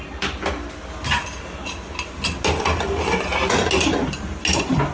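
Pressure cooker lid being put on and twisted shut by its handle: a scattered series of sharp metal clicks and knocks.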